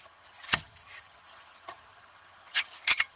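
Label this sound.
saw and hatchet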